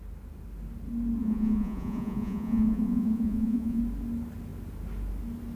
Sound effects > Other mechanisms, engines, machines
Aircon groan
Metal pipe noise of an aircon system in a scientific building. Recorded on an iPhone 12 Pro.
eeire, groan, metallic